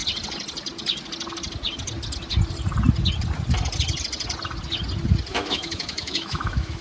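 Small birds chirping in short, repeated calls, with wind gusting on the microphone in low rumbles, strongest in the middle. A faint steady hum sits underneath.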